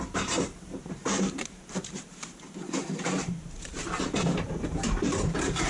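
Foam wrapping sheet rustling, with scattered light knocks and clicks as glass bottles wrapped in foam are packed into a storage locker among tins.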